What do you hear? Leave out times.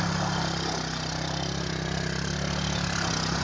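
Small 125cc ATV engine running and being ridden, its pitch rising and falling as the throttle is worked.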